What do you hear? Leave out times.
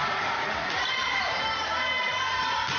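Volleyball rally in a large gym hall: a few sharp hits of the ball against hands and arms, with players' and spectators' voices calling and chattering throughout, echoing off the hall.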